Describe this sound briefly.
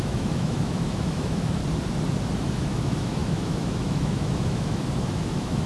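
Steady pink noise played as a sleep sound, an even hiss weighted heavily toward the low end.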